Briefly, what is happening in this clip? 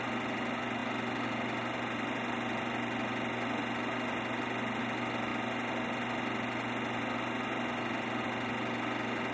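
A steady mechanical whirr with a low hum, unchanging in level and pitch throughout.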